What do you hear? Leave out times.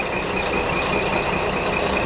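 A truck's warning beeper sounds continuously as one high, fast-warbling tone over the noise of the running truck, with a few sharp clicks.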